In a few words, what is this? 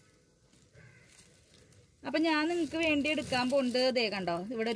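woman speaking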